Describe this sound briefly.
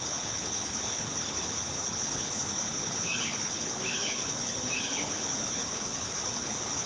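Steady high-pitched insect chorus, a continuous trill.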